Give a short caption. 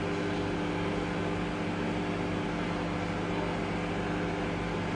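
Microwave oven running with a steady hum from its transformer and cooling fan while it heats a BIC lighter. There are no pops or crackles: the lighter does not arc.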